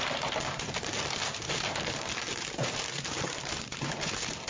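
A hand rummaging through a pile of loose plastic Lego bricks in a cardboard box, a dense, continuous clatter of small plastic pieces knocking together.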